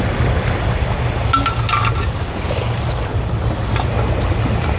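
Steady low rumble of wind and harbour ambience, with two sharp clinks about a second and a half and two seconds in as fishing gear is handled.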